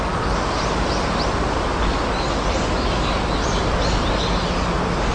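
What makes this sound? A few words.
bird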